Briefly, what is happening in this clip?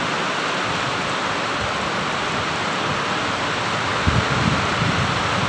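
Heavy downpour.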